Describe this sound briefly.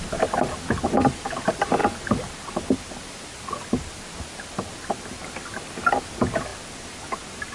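Irregular knocks, taps and small water slaps from a kayak and the angler's jigging tackle as the spinning reel is worked against a hooked amberjack.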